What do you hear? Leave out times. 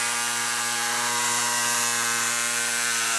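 Pneumatic air chisel hammering through a rusty sheet-steel car floor pan. It makes a steady buzzing rattle, broken by a few short pauses.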